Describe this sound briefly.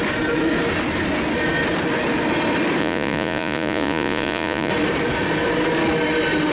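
Norfolk Southern freight train led by a GE Dash 9-44CW diesel locomotive.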